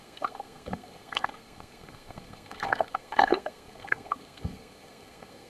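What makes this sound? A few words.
diving gear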